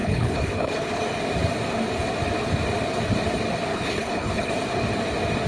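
Steady hum of a room air conditioner, with faint scratching of a pen writing on paper.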